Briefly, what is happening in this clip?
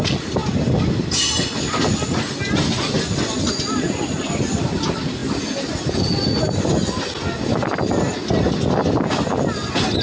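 Passenger train running through junction points, heard at an open coach doorway: a continuous wheel rumble with rapid clickety-clack over rail joints and crossings, and some wheel squeal.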